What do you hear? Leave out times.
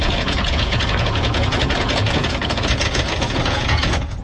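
Anchor windlass hauling in the anchor chain, a loud, dense mechanical clatter over the hum of the boat's engine.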